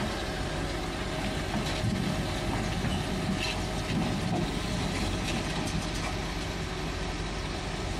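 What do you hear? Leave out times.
Diesel engine of a SANY SY215C crawler excavator running steadily.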